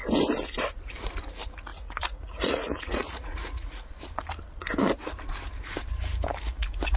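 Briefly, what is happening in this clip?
Close-miked eating of watermelon: a metal spoon digging and scraping into the flesh of a halved melon, and chewing of the scooped pieces.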